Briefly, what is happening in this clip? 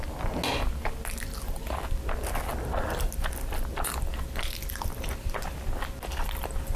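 Close-miked eating: repeated bites and wet chewing of chicken in thick curry gravy and soft luchi, with irregular mouth smacks, clicks and occasional crunches.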